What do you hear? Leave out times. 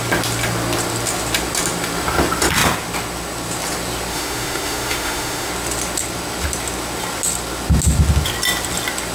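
Metal muffin tin knocking and clattering on a tile floor as a dog noses and paws balls out of its cups: irregular clicks and knocks.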